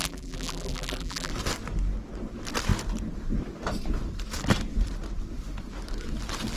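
Plastic packaging of bed sheets crinkling and rustling as it is handled, in irregular short crackles.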